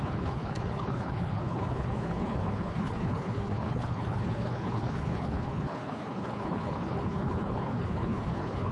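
Steady low rumble of a cargo ship's engines and machinery running as it berths, with a faint, thin steady whine above it.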